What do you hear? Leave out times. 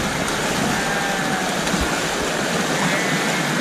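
River water running over a shallow gravel riffle: a steady rushing hiss of moving water heard from a kayak on the river.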